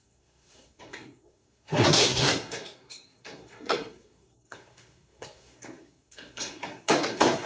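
The kickstarter of a 1959 Mitsubishi Silver Pigeon scooter's 125 cc four-stroke engine being kicked over. There is a loud mechanical clatter about one and a half seconds in, then a run of short, sharp knocks and clunks.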